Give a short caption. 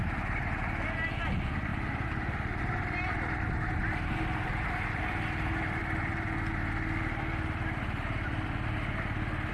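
Motorcycle engine running steadily while wading through deep floodwater, with the water nearly up to the spark plug and the exhaust under water.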